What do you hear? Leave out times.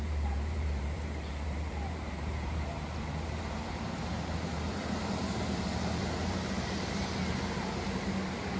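Steady low rumble of street traffic and a running vehicle engine. Late on, the deep rumble gives way to a higher hum.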